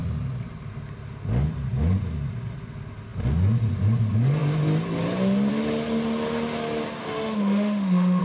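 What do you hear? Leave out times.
Off-road 4x4's engine revved in short blips.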